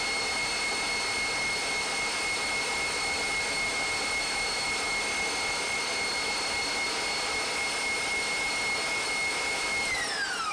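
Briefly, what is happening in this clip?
Tilt-head stand mixer running at high speed with its wire whisk, beating whipped-cream and cream-cheese frosting past stiff peaks.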